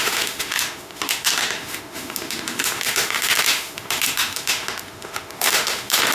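A crinkly cookie wrapper being pulled and torn open by hand, crackling in irregular bursts.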